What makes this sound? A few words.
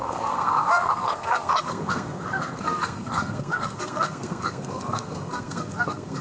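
goose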